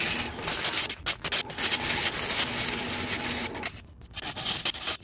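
Sectional drain-cleaning machine running, its spinning coiled steel cable being fed by gloved hand into a sewer cleanout to clear a backed-up line. The noise drops briefly about four seconds in, then picks up again.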